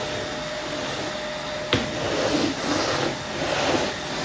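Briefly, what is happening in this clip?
Bagless canister vacuum cleaner running steadily with a constant whine over its rushing air, its floor brush pushed across a laminate floor.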